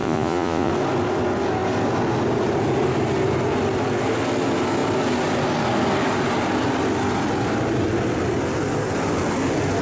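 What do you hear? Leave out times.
A field of dirt-track Modified race cars with V8 engines running at racing speed around the oval. Their engines blend into one loud, steady sound that holds without a break.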